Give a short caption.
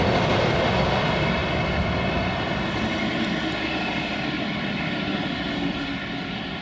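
Electric-locomotive-hauled passenger train passing through the station.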